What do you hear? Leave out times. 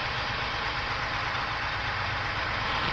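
Caterpillar 3406E inline-six diesel of a Freightliner FLD120 semi truck running steadily at low idle while the truck creeps in reverse, backing a trailer toward a loading dock. It is heard from outside the cab.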